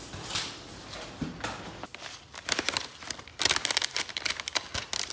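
Kraft-paper stand-up treat pouch crinkling and rustling as a hand reaches inside it. A few soft rustles at first, then dense crackling from about two seconds in, loudest in the last two seconds.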